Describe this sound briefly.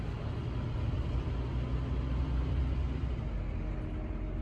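Scania N310UA city bus with a ZF Ecomat automatic gearbox, heard from inside the passenger cabin: the engine and drivetrain run steadily as the bus travels, with a low rumble throughout.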